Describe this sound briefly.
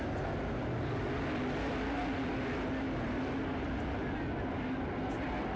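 A pack of speedway race cars running laps on a dirt oval, their engines blending into one loud, steady sound.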